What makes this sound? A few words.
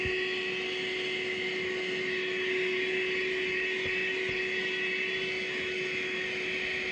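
car vacuum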